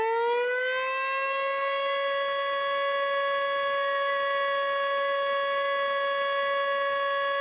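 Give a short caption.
Tornado warning siren wailing.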